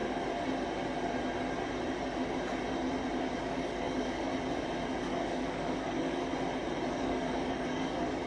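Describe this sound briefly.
Steady mechanical hum, an unchanging drone with no breaks.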